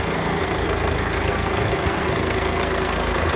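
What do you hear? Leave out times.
Mercedes-Benz Vito 111 CDI van's four-cylinder diesel engine idling steadily, heard from outside the van.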